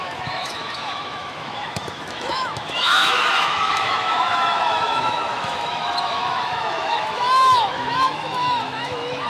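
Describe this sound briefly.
Indoor volleyball play in a large echoing hall: sharp ball contacts and sneakers squeaking on the court over a constant wash of voices from players and spectators, getting louder late on.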